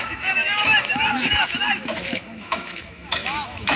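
Voices calling and shouting across an outdoor football pitch, in short scattered calls, with a few sharp knocks, the loudest near the end.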